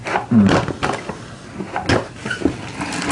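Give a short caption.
Candy packaging handled and rustled.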